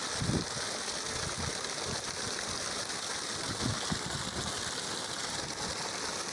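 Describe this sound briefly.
Water from a TATA 7.5 hp solar pump gushing out of an open black delivery pipe and splashing onto sandy ground: a steady rushing hiss, with wind buffeting the microphone.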